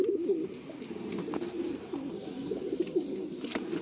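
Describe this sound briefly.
Racing pigeons cooing continuously in a loft, several birds overlapping in a steady throaty chorus.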